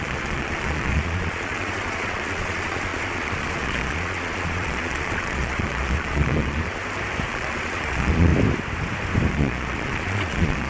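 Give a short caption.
Steady rush of creek water over rocks, with the low, uneven running of a Suzuki ATV engine underneath as the quad crawls up the rocky stream bed.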